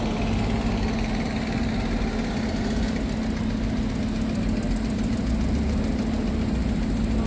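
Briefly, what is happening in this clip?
Bus engine running with a steady low hum and rumble.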